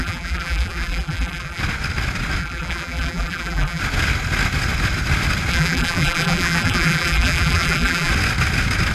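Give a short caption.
Steady wind rush buffeting the camera microphone on a moving motorcycle, over the drone of a Honda NC700X's parallel-twin engine at cruising speed.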